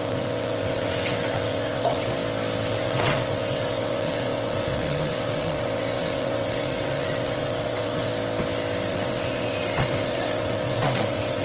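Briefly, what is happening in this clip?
A steady mechanical hum throughout.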